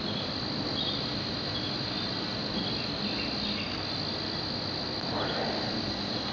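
Steady high-pitched insect drone, with a single sharp click about five seconds in.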